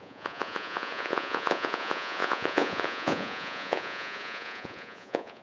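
Aerial fireworks display: a long, dense crackling shower of small pops runs for about four seconds as the shells burst, then two sharp bangs from new bursts near the end.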